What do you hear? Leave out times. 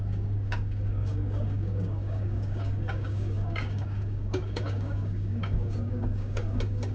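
Plates and metal kebab skewers clinking and clattering in a scatter of sharp knocks as cağ kebab portions are plated and handled. A steady low hum runs underneath.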